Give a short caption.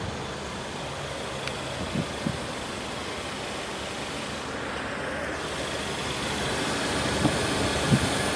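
Kia Sorento's 2.4-litre inline-four engine idling steadily.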